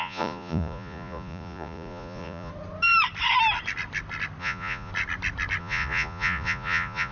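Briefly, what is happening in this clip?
Ducks quacking.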